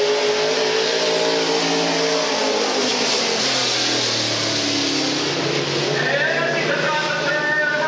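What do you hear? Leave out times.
Dirt-track Pro Stock race car engines running around the oval, the engine note rising and falling slowly as the cars accelerate and lift, over a loud steady roar of noise.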